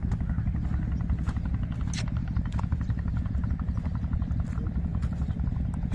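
An engine running steadily with a rapid, low thumping, and a few sharp clicks over it.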